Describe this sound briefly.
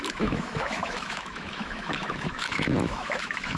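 Kayak paddle strokes: the blades dipping into and pulling through calm water, with splashes and drips in an irregular run.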